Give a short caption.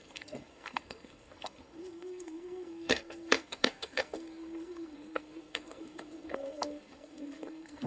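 Chalk being bitten and chewed.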